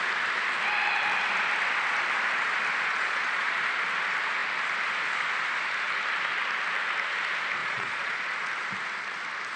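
Audience applauding: sustained clapping that holds steady and slowly tapers off near the end.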